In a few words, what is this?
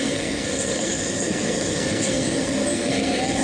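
songbird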